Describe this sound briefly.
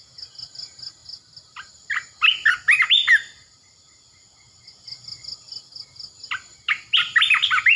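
Olive-winged bulbul singing.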